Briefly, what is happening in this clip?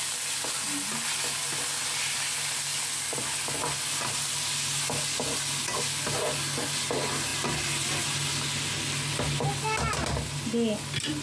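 Sliced beef tongue sizzling steadily in hot oil with browned garlic in a nonstick wok. It is stirred.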